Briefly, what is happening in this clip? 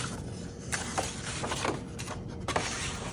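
A picture book being handled, its last pages turned and the book closed.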